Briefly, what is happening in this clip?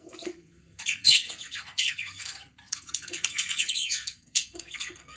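Budgerigars chattering and squawking in a rapid run of short, high-pitched calls.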